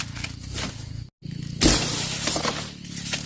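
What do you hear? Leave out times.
Machete hacking through woody cassava stems: a series of sharp chops at irregular intervals, with the rustle of the leafy stalks being handled. A faint steady insect buzz sits behind.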